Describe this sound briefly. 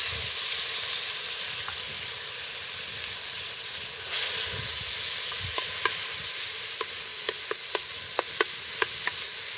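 A metal utensil clinking and scraping irregularly in a pot.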